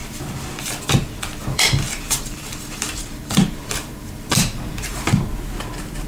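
Football trading cards being handled and sorted by hand: a few short, sharp clicks and slaps, about six, spaced irregularly as cards are flicked through and set down on a desk.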